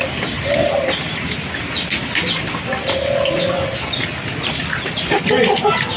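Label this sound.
dove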